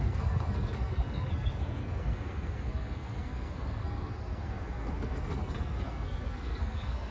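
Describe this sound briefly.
Steady low outdoor rumble of road traffic, with a few faint bird calls now and then.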